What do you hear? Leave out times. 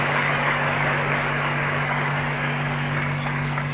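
Steady hiss over a low electrical hum, with no other sound: the background noise of an old analogue recording.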